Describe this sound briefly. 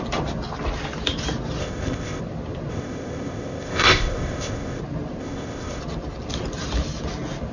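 Paper rustling and crinkling as hands fold and crease it around a book's cover, with scattered sharp taps.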